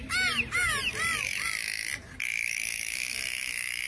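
Bottlenose dolphins calling at the surface: a quick run of short squeaks that rise and fall in pitch, about four a second, for the first second or so. After a brief dip, a steady hiss follows.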